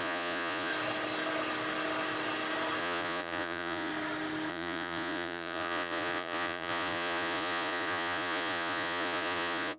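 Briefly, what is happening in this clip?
Countertop blender motor running with a jar of thick cake batter. It runs in two short pulses whose pitch falls as each winds down.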